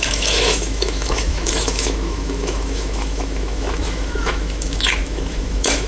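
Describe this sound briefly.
Close-up eating sounds: chewing and crunching mouthfuls of rice, fried small prawns and curry eaten by hand, with many short sharp clicks and crackles scattered throughout.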